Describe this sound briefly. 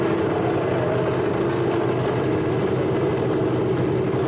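Stock car engine running steadily at idle.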